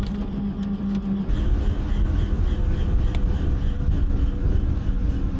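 Helicopter engine and rotor running, heard from inside the cabin as a loud, dense low rumble. A steady hum drops out about one and a half seconds in.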